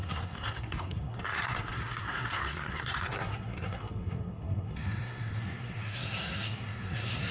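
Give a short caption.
An electric nail drill runs with a high whine whose pitch dips and recovers several times as the bit is pressed onto the nail, filing off gel nail polish. Before the drill starts there is some rattling and a few louder knocks.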